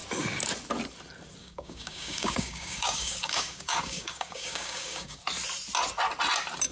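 Irregular metallic clicks and scraping from a wrench being fitted to and worked on a rusted bracket bolt, mixed with a gloved hand and arm rubbing against the hoses and panels around it.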